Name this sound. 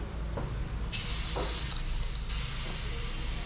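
tyre inflator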